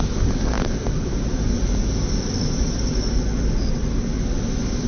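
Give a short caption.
Car interior noise while driving: a steady low rumble of tyres and engine.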